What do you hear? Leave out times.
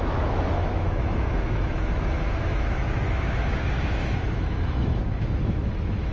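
Ford Freestyle diesel car on the move: a steady low rumble of engine and road noise, with tyre hiss off a wet road surface.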